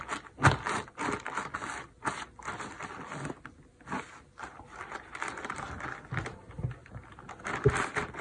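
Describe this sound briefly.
Clear polythene courier mailer bags crinkling and rustling in irregular bursts as they are handled, smoothed and opened.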